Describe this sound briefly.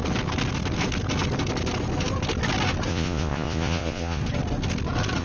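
Bus engine and road rumble heard from inside a moving bus, steady throughout, with a constant hum. People's voices chatter over it.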